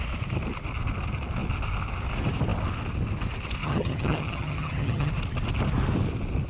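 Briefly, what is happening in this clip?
Wind buffeting the microphone: a loud, steady rush of noise with a low rumble and no distinct events.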